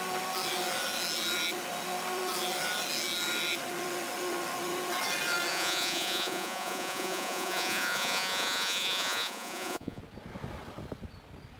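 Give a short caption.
Jointer running steadily with a constant motor hum, its cutterhead planing a hardwood board in several passes, each pass adding a burst of cutting noise.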